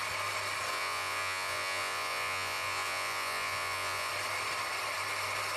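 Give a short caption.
Electric bench grinder running steadily, a small nagasui agate stone on a stick held against its spinning abrasive wheel for shaping and polishing: a steady motor hum under an even grinding hiss.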